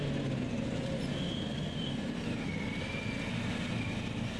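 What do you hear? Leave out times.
Heavy diesel earthmoving machinery, a Caterpillar 631E wheel tractor-scraper and a Caterpillar D10N crawler dozer, running hard while loading.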